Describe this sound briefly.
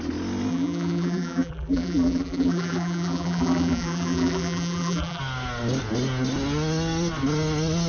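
Motocross dirt bike engines revving hard, the pitch climbing and dropping again and again as the riders accelerate, shift and back off around the track.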